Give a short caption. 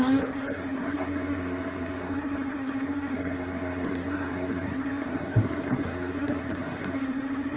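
Steady electrical hum made of several constant tones over a low drone, the background noise of a computer screen recording.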